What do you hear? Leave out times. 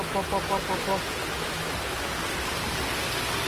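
Steady rush of running water, an even hiss that holds at one level throughout.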